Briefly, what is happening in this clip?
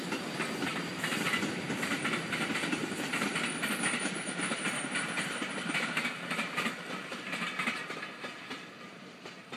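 Steam train passing: SR U class 2-6-0 locomotive No. 1638 and its coaches, the wheels clicking over rail joints.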